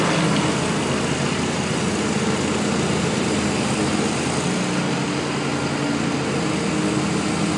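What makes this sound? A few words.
motor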